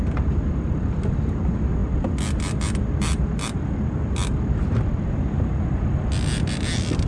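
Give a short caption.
Fishing reel clicking and rasping in short bursts as a big flathead catfish is fought on a heavily bent rod, over a steady low rumble.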